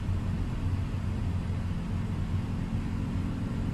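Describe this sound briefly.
Car cabin noise at highway cruising speed: a steady low rumble of engine and tyres on the road, heard from inside the car.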